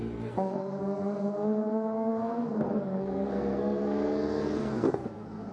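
Steyr Puch 650T rally car's small air-cooled flat-twin engine running hard. The revs climb, dip briefly about two and a half seconds in, then drop with a sharp pop about four and a half seconds in as the throttle comes off.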